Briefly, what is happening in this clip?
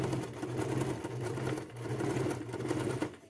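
Electric domestic sewing machine running fast, stitching a pocket onto fabric.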